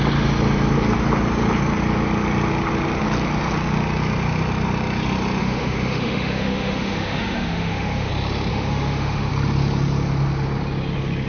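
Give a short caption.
The small engine of a 1960s Hydro-Mite mini jet boat running steadily under way, its pitch wavering slightly.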